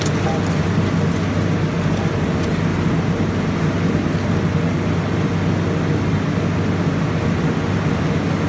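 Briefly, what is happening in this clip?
Vecoplan biomass shredder running steadily under load, a loud, even machine drone with a low hum, over the hiss of wood chips dropping out of its discharge.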